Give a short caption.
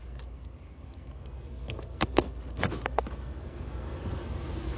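Handling noise from a phone being moved close to the microphone.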